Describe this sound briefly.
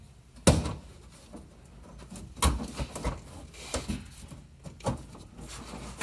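A handful of separate knocks and clunks as a car battery and its hold-down are worked loose and lifted out of the battery box.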